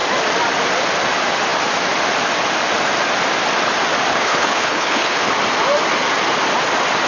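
Muddy floodwater from a sudden downpour rushing fast over flooded ground, a steady loud rush of turbulent water.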